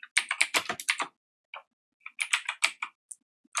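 Typing on a computer keyboard: two quick runs of keystrokes, each lasting about a second, with a short pause between, then a couple of single key presses near the end.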